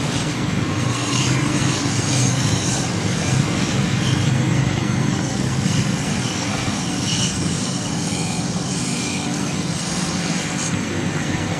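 Bench grinder motor running steadily while its spinning wheel scrubs an old motorcycle engine casing. The scraping swells and fades several times as the metal part is pressed onto the wheel and eased off.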